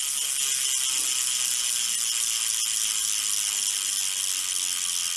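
A steady, dense mechanical ratcheting buzz that holds at an even level throughout.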